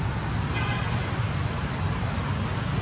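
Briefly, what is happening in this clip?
Steady low rumble of road traffic passing nearby.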